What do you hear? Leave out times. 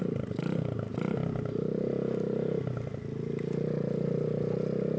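Small minibike engine revving up and down as it is ridden, its pitch rising and falling in repeated glides.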